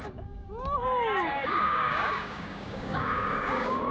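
Drop-tower riders letting out wavering, swooping cries and exclamations, with two short bursts of hissing noise in the second half.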